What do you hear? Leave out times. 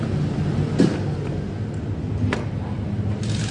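A low, steady engine rumble from a running vehicle in the background, wavering slightly in pitch. Over it come a few sharp metal knocks and clicks.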